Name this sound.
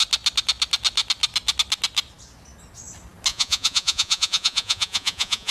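dollarbird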